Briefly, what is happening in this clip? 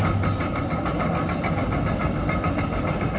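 Kobelco SK235SRLC excavator's 5.8 L six-cylinder diesel idling steadily.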